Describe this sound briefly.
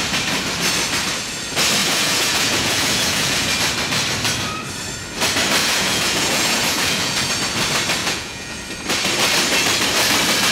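Freight train of covered hoppers and tank cars rolling past close by, steel wheels clattering over the rails. Loud and continuous.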